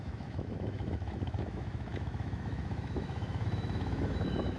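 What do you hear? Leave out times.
Motorcycle engines running steadily while riding along a road, with wind rumbling on the microphone.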